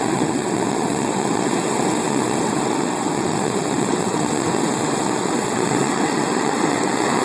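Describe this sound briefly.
Storm-surge surf breaking and washing up a sandy beach as a continuous rushing wash.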